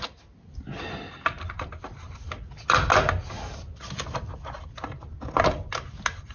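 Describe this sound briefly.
Screwdriver clicking, tapping and scraping against metal down in a small-block Chevy's distributor bore, in irregular clusters of sharp clinks with pauses between, as the oil pump drive is turned to line up with the new HEI distributor's shaft. The distributor is not yet seated.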